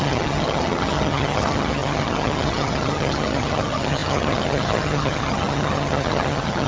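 Steady rush of rainwater running along a flooded street.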